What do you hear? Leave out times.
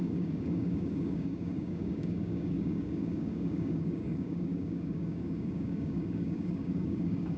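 Steady cabin noise inside a Boeing 737-800 in flight on its descent: the CFM56-7B engines and the airflow past the fuselage make an even, low-pitched rush that does not change.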